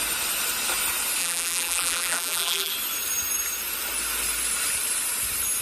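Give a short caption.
Fully loaded lorry's diesel engine labouring up a steep hairpin bend under heavy load, passing close by, with a steady hiss over it.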